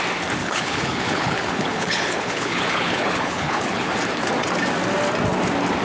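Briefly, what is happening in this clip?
Wind rumbling and hissing on the microphone outdoors, steady throughout, with a faint low hum and scattered light ticks underneath.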